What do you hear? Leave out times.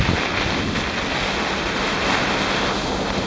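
Wind buffeting the microphone and water rushing past a Sea-Doo personal watercraft running at high speed, about 66 mph, with its engine a steady drone underneath.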